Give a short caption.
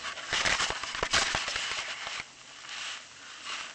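Loud crackling and knocks of camera handling noise, the microphone rubbing against bedding fabric.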